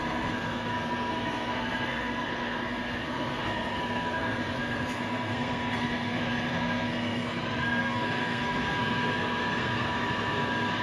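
LeBlond Regal Servo Shift engine lathe running at a steady spindle speed: an even machine hum from the geared headstock with a constant whine over it.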